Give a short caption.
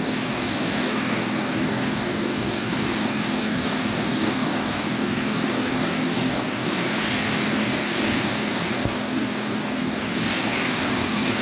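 Steady rushing noise of an indoor water fountain, a tall column of water falling several floors through a shopping-mall atrium, with a steady low hum underneath.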